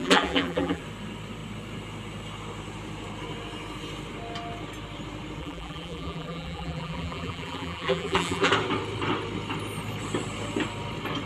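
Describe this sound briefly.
Tata Hitachi Zaxis hydraulic excavator's diesel engine running steadily while it digs and spreads soil.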